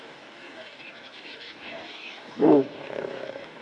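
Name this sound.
lion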